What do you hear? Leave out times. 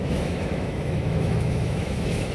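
Cabin noise inside a MAN A22 diesel city bus on the move.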